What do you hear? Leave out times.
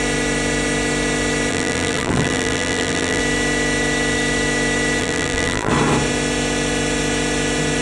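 Enshu E130 vertical machining center running, a steady multi-tone machine hum.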